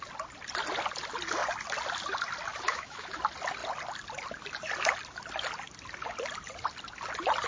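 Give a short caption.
Small lake waves lapping softly in uneven little splashes.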